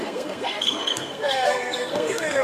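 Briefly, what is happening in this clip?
Indistinct voices of players and spectators in a gymnasium, with a few sharp knocks of a basketball bouncing on the hardwood court.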